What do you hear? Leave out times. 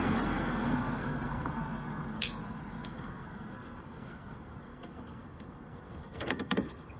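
Metal windshield wiper arm clinking and knocking as it is handled and set back onto its spindle.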